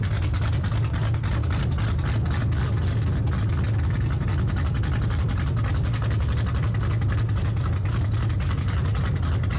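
Car engine running loudly close by, very near full scale throughout, with a dense, uneven crackle over a steady low rumble.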